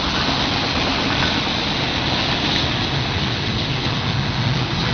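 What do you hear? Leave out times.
Freight train cars rolling past: a steady rumble and rattle of steel wheels on rail, with a few faint clicks.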